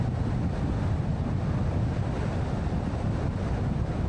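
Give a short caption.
Steady road and wind noise of a car driving along a highway, a constant low rumble with no change.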